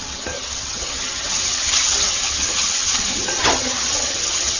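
Sliced onions, green chillies and freshly added chilli and turmeric powder sizzling in hot coconut oil in an aluminium pan while being stirred with a wooden spatula. The sizzle grows louder about a second in, as the spices are stirred through.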